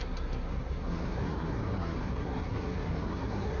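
Semi-truck's diesel engine running at low speed while the rig backs slowly, heard from inside the cab as a steady low rumble. A few faint clicks sound in the first half second.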